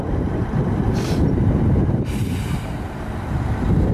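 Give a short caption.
Hyundai Trago dump truck's diesel engine running steadily while its hydraulic hoist raises the loaded tipper body.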